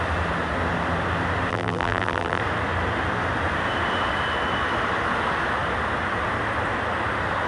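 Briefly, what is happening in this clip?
Steady vehicle noise, a continuous rumble and hiss with no single event standing out.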